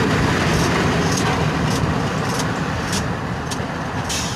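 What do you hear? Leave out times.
Class 127/114 hybrid diesel multiple unit approaching and running close past.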